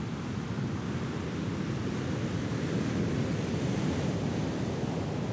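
Big ocean waves breaking and churning, a steady rushing rumble that grows a little louder midway, with wind on the microphone.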